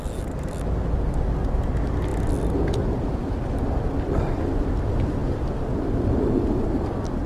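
Wind buffeting the camera microphone: a steady, loud rumbling noise with no break.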